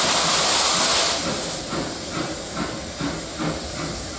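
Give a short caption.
Steam train departing.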